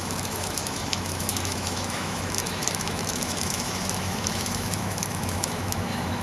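Egg-battered zucchini slices frying in shallow oil in a pan: a steady sizzle with many small crackling pops, over a low steady hum.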